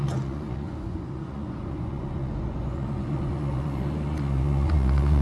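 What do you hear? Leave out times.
DAF XF 106 truck's PACCAR MX-13 diesel engine running on the road, with tyre and road noise.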